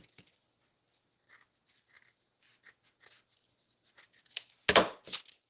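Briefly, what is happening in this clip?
Scissors cutting a disc out of a velcro-backed abrasive pad: a long run of short, crisp snips and rustles of the fibrous pad.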